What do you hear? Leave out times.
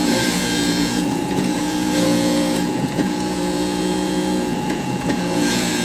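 Jack LaLanne's Power Juicer running: the centrifugal juicer's electric motor hums steadily.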